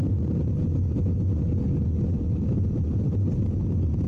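Steady low rumble of a jet airliner's engines and rushing air heard inside the cabin on final approach to landing.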